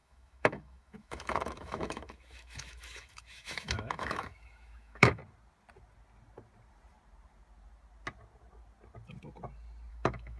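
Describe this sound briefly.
Metal sockets and a socket wrench clinking and knocking as they are handled among charging cables and a clear plastic tool case, with the plastic rustling in between.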